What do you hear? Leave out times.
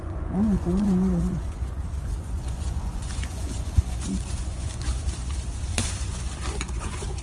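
Leaves and twigs of a rose hip bush rustling and crackling as it is handled, with scattered small clicks over a steady low rumble.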